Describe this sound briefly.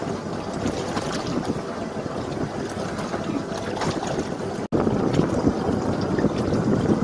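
Steady rushing of wind on the microphone mixed with water washing against a small fishing boat's hull.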